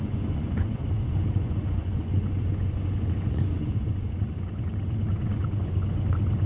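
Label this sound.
motorcycle engine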